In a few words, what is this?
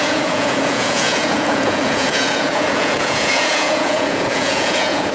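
freight train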